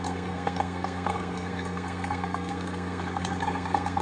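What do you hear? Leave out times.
Keurig single-serve coffee maker brewing: a thin stream of coffee trickles and splashes into a ceramic mug over the machine's steady hum. The brewer only trickles, a fault the owner can't explain.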